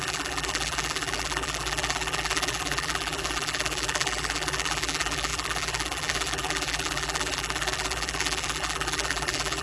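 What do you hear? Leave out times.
Home-movie film projector running steadily, its motor and film mechanism making an even mechanical hum and whirr.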